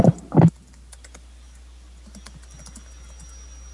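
Two short vocal sounds right at the start, then faint, irregular clicking of a computer keyboard being typed on.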